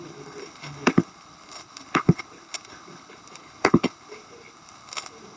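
Three sharp double clicks, each a pair of clicks a split second apart, spaced one to two seconds apart over a faint background hiss.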